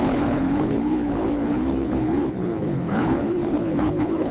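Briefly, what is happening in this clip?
Motocross bike engine heard from the rider's helmet, revving hard and dropping again and again as it accelerates, shifts and slows through the track.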